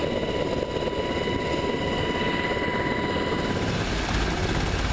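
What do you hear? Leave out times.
Helicopter in flight heard from inside the cabin: steady rotor and turbine noise with a steady high whine.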